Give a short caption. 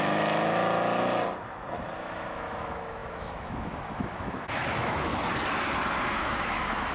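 Ferrari 458's V8 revving hard as the car accelerates away, its pitch climbing and dropping back at each of several quick upshifts.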